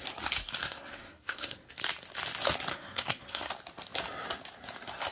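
Thin clear plastic kit bag crinkling irregularly as it is handled, with a brief lull a little over half a second in.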